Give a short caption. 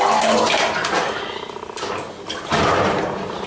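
A domestic cat yowling in protest while being bathed.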